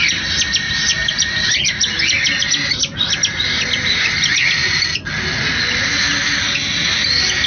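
Fallow cockatiels chirping in quick, repeated high calls, most tightly packed in the first half.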